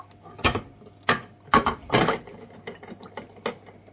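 A brass letterbox plate with a sprung flap being pressed and shifted by hand in a glass dish: irregular clicks and knocks of metal against glass, with four louder knocks in the first half and lighter clicks after.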